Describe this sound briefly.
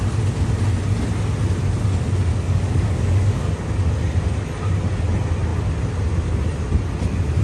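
Diesel-hauled passenger train running along the line, heard from an open coach window: a steady, loud rumble of wheels on rail and rushing air.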